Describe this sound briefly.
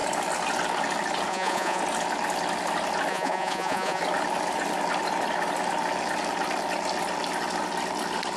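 Aquarium filter running: steady running water over a low steady hum.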